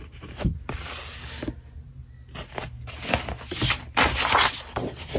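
Sheets of 12x12 patterned scrapbook paper being handled and shuffled, sliding and rustling against each other in irregular strokes, loudest about four seconds in.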